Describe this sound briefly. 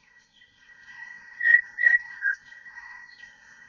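Three short, sharp whistles.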